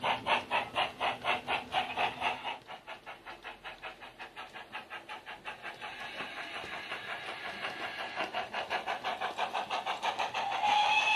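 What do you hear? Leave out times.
Model steam locomotive's DCC sound decoder playing a GWR Manor steam sound file through speakers in the tender, chuffing as the loco pulls away.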